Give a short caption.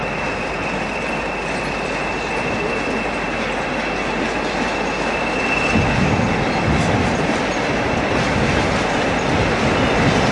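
British Rail locomotives moving over the tracks.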